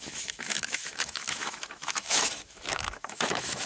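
Paper target rustling and crinkling in a run of irregular crackles as a CD is pulled off it by hand, close to the microphone.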